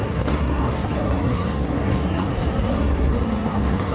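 Steady low rumble of background noise with a faint hiss over it, even throughout, with no speech.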